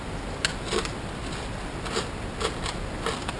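Pork rinds crunching while being chewed: an irregular run of sharp crackles.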